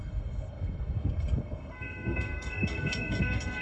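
A train coming through the grade crossing: low rail rumble that grows louder from about halfway, with a rapid run of clicks and steady high-pitched ringing tones setting in at the same time.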